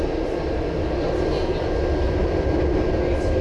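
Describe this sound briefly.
Inside a Taipei Metro train car.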